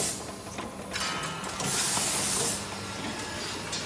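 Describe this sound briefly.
Automatic pouch-packing machine for powder running through its cycle.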